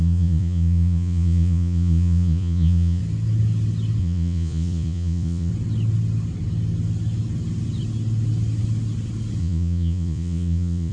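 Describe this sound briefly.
Steady low mechanical hum, like a large engine or machinery running, that slowly fades over the whole stretch.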